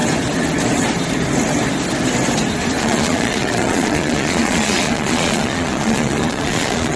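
Box shrink-wrapping machine running: a steady, even mechanical clatter and hum from its conveyor and wrapping mechanism.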